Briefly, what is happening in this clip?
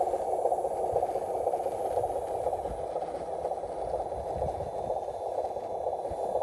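A small motor running steadily with a fast, even buzzing whirr.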